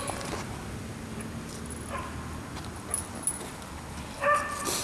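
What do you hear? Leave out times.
A dog giving a few short, high-pitched yips and whimpers.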